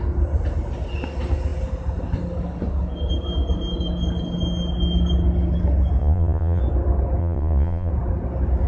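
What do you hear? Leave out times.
Bilevel commuter train running past at close range: a steady low rumble of engine and wheels on the rails.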